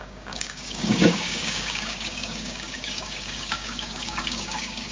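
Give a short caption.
Water poured from a plastic measuring jug into an empty glass aquarium, splashing onto a piece of clay flower pot laid on the gravel.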